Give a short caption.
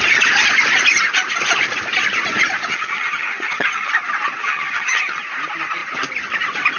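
A large flock of white broiler chickens calling all at once: a continuous dense chatter of cheeps, clucks and squawks from many birds together, with no single call standing out.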